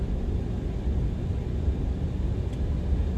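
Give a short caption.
Cabin noise of an Embraer 190SR taxiing after landing: a steady low rumble from its GE CF34-10E turbofan engines at low taxi power, together with the drone of the airframe rolling along the taxiway, heard from inside the cabin beside the engine.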